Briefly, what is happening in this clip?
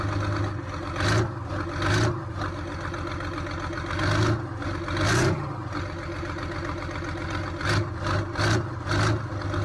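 Tractor diesel engine running steadily.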